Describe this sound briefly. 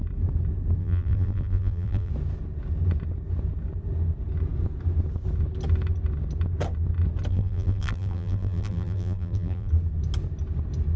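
Low, steady rumble of a Honda N-VAN being driven, heard from inside, with scattered light clicks.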